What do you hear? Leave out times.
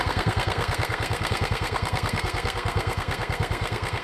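Royal Enfield Twinspark 350 single-cylinder engine idling steadily just after starting, heard close up at the engine.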